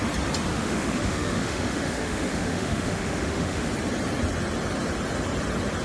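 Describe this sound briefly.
Muddy flash-flood water rushing in a torrent: a steady, loud rush of water noise.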